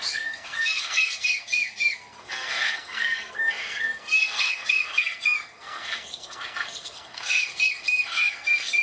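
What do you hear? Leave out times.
Many parrots calling at once: overlapping shrill squawks mixed with rapid runs of short repeated chirps.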